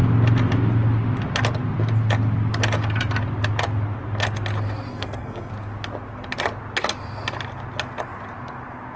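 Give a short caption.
Small plastic knobs and T-bolt hardware clicking and tapping irregularly as the knobs are fitted onto the bolts of a kayak rod-holder mount.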